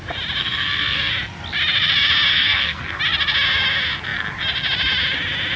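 Painted stork fledglings calling: four long calls, each a little over a second, following one another with short breaks between.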